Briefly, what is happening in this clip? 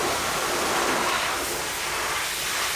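Water spraying with a steady hissing rush, rinsing mud from a 4x4's underbody.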